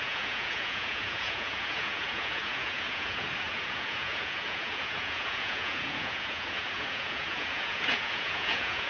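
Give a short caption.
Heavy rain falling steadily, an even hiss.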